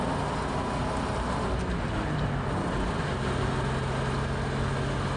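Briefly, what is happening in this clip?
Cab interior of a 1987 Toyota FJ60 Land Cruiser on the move: its 4.2-litre inline-six engine drones in a tractor-like way over steady tyre and road noise. The engine note dips and comes back up a few times as the speed changes.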